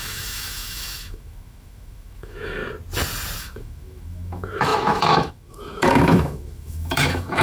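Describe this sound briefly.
Soldering an XT60 connector's tab: two soft hisses.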